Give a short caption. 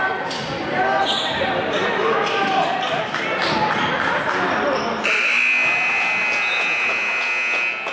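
Gym basketball game: the ball bouncing on the hardwood and voices echoing through the hall.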